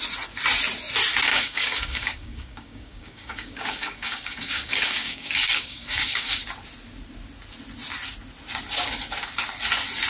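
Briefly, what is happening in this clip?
Sheet of paper being folded and creased by hand.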